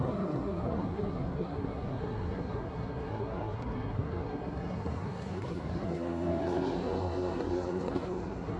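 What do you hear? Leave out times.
Electric low-floor tram pulling away from the stop and passing close by.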